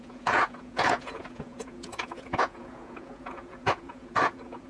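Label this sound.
rotary tool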